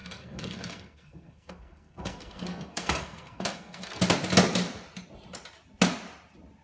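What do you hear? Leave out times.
Plastic push-along toy vacuum rattling and knocking against wooden stair treads as a toddler drags and lifts it up the steps, with repeated sharp thuds and rattly bursts.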